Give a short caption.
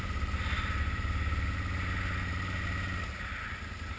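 Electric winch on a tracked Can-Am Outlander 800R ATV running under load with a steady whine, reeling in cable to haul the machine out of a snow drift.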